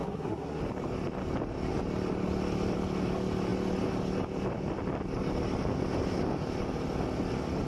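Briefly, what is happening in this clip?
Delivery motorcycle's engine running steadily at riding speed, with wind noise on the microphone.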